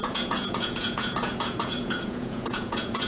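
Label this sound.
glass bowl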